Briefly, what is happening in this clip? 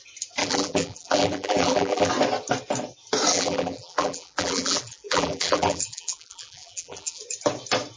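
Steel ladle stirring and scraping thick curry around a steel kadai.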